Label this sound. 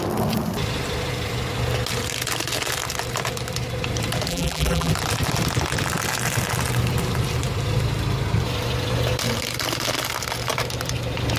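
blowtorch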